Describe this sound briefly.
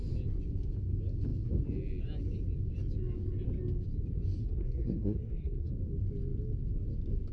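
Eiffel Tower lift cabin climbing the tower: a steady low rumble.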